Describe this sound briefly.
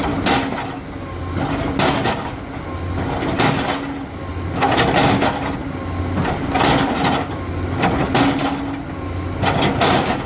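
Komatsu PC210 hydraulic excavator's diesel engine running steadily.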